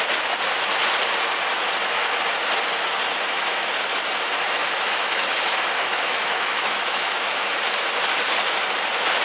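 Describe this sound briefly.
Diesel engine of a stationary double-decker bus idling: a steady, even running noise.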